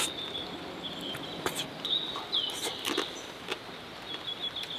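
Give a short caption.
Small songbirds chirping and trilling again and again over a steady outdoor background, with scattered close clicks and taps of eating: a wooden spoon against a metal mess tin, and chewing of marinated crab and rice.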